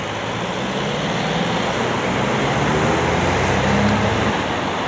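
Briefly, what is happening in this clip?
Steady road traffic noise from a busy main road.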